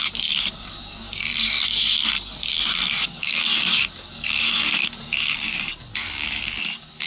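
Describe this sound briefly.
A 775 DC motor starts and runs a small cutter that cuts teeth into a plastic gear blank.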